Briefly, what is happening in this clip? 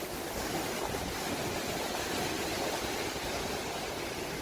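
Strong gusting wind rushing steadily.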